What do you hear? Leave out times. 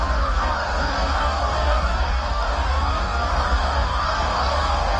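Steady road noise of a car driving: tyres hissing on a wet road over a low, constant rumble.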